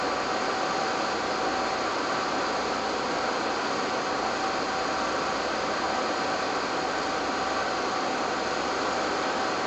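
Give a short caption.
Fire engines running steadily to drive their pumps while hoses and the aerial ladder spray water: a constant mechanical drone with hiss and a few steady tones that never changes.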